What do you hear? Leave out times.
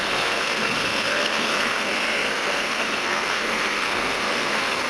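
Ride-on live-steam model of a Peppercorn A1 Pacific running, with a loud, steady rushing hiss of steam.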